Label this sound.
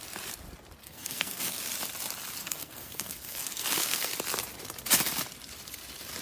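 footsteps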